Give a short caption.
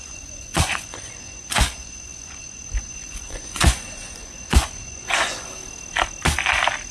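Machete chopping into the soft, fibrous trunk of a banana plant.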